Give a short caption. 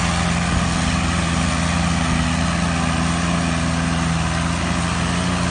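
Diesel engines of two tractors, a Farmtrac 60 and a Swaraj 855, running steadily under the load of a fully loaded sugarcane trolley.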